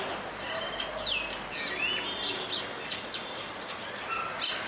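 Indian myna calling: a busy run of short whistled notes, falling slurs and sharp clicks.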